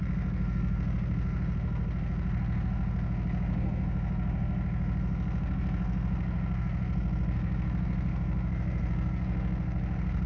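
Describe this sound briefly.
Hino truck's diesel engine idling steadily, its air compressor running while the brake air pressure fails to build, which the owner puts down to an air line frozen with ice.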